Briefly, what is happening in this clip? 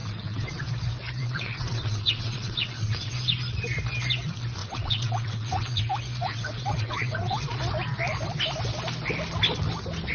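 Guinea pigs eating lettuce leaves together: a steady patter of munching and leaf rustling, with short soft squeaks scattered through.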